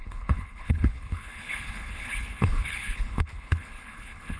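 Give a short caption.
Rushing wind on an action camera's microphone during a fast slide down a snow slope, with edges scraping and chattering over crusty snow.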